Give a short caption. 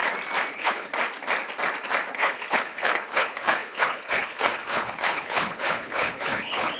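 Audience applause as the last sung note dies away.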